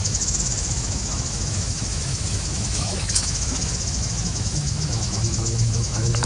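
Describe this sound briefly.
A high, fast-pulsing insect buzz starts and stops several times.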